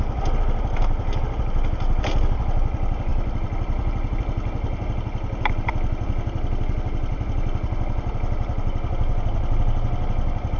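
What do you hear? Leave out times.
Motorcycle engine running steadily at low speed.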